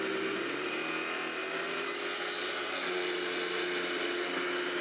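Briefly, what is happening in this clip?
Wet tile saw with a 7-inch blade cutting through iron-bearing epidote rock: a steady motor whine with a high grinding hiss.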